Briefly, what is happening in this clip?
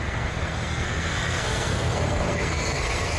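Road traffic at a city intersection.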